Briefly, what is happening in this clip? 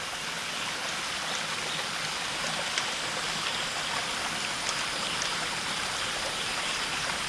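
A forest stream running over rocks: a steady rush of flowing water, with a few faint clicks.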